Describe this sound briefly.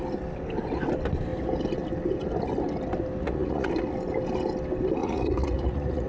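Water splashing and circulating in a boat's livewell of live bigeye scad, over a steady mechanical hum.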